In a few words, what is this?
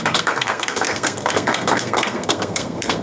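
clapping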